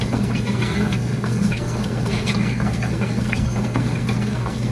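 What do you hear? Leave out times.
ProForm hybrid elliptical trainer being pedalled steadily: a low, even hum with light ticking and clicking from the moving pedals and linkage.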